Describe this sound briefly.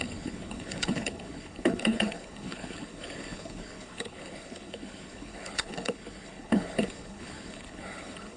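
Mountain bike rolling along a dirt trail: a steady rumble of tyres and motion, broken by sharp knocks and rattles from the bike as it goes over bumps, about nine of them at irregular intervals.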